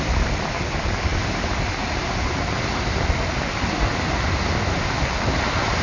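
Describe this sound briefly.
Rough ocean surf: a steady, continuous wash of breaking waves, with wind buffeting the microphone.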